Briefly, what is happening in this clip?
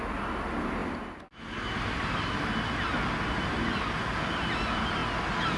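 Diesel trains running into a station.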